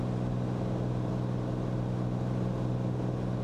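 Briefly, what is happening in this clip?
Steady cabin drone of a Cirrus SR22T in flight, its turbocharged Continental six-cylinder engine and propeller running at an even, unchanging pitch, heard from inside the cockpit.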